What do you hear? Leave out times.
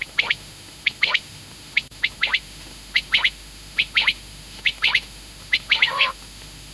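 Quail calling over and over.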